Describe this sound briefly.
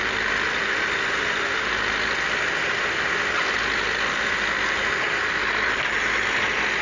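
Terex TLB 740S backhoe loader's diesel engine running steadily while the backhoe digs.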